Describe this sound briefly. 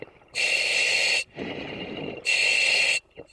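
A surface-supplied diver breathing through a demand regulator, heard over the diver's comms.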